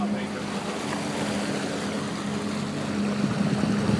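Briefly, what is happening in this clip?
Motorboat engine running steadily under way, with water rushing past the hull and wind buffeting the microphone.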